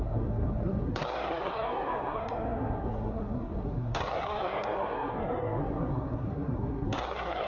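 Three pistol shots about three seconds apart, fired to check a red dot sight's zero, each followed by a long echo that fades before the next shot.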